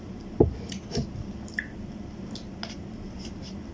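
Eating sounds as ice cream is taken from a paper cup with a metal spoon. There is a soft knock about half a second in and a weaker one about a second in, then scattered faint clicks and wet mouth sounds.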